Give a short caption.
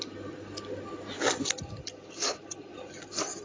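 Someone eating noodle soup.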